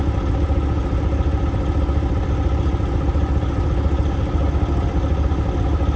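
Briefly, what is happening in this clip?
Diesel engine idling steadily: a low, even drone with no revving.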